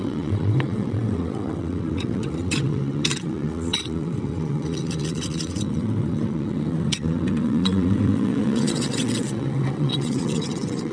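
Hand blade scraping rust off a steel truck leaf-spring leaf in short rasping stretches, with a few sharp metal clicks, over the steady low rumble of an engine running.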